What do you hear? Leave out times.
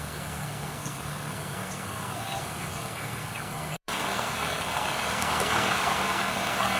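Seaside ambience: small waves from a calm sea lapping at the sand and sea wall, as a steady wash of water, under a faint, steady low drone of a distant engine.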